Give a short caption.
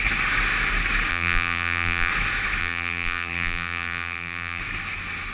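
Wind rushing over the camera on a moving adventure motorcycle, with engine and tyre noise from the bike underneath, as it rides a wet dirt road.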